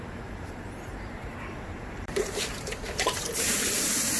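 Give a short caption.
Water from a watering can showering onto hot, burning rice-husk char in a kettle grill.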